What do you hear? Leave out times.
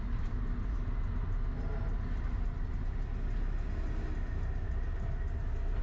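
Air-cooled VW Bus flat-four engine, fed by dual Weber 48 IDA carburettors, running steadily while the bus drives, heard from inside the cabin with road noise.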